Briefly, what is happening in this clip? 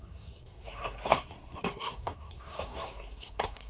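Cardboard box being opened: packing tape slit with a cutter and the cardboard flaps pulled open, giving a string of irregular scrapes, rustles and light knocks.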